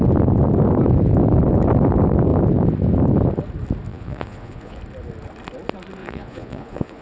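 Strong wind buffeting the microphone on a sailboat under way, loud and heavy for about four seconds. It then drops suddenly to a much quieter wash with scattered sharp clicks and knocks.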